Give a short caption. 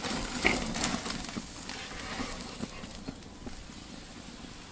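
Hot charcoal crackling and a T-bone steak sizzling on a Weber kettle grill's grate as it is flipped with metal tongs, with scattered clicks of the tongs on the grate.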